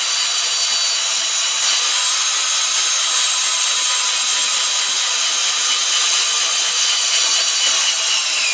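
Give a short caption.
Cordless drill running steadily with a twist bit cutting through a thin sheet of metal.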